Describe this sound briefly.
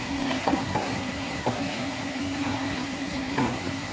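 A steady low hum, with a few sharp clicks and knocks of metal brake parts being handled at a car's rear wheel hub.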